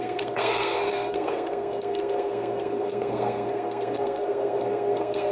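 Small, light clicks and ticks of metal reel parts and a small tool being handled during the reassembly of a Shimano Curado DC baitcasting reel, scattered irregularly over a faint steady hum.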